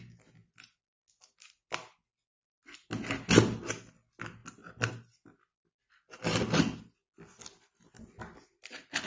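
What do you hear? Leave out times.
Utility knife slitting packing tape on a corrugated cardboard box, and the cardboard flaps being pried open and handled: irregular scraping, tearing and rustling bursts with short pauses between.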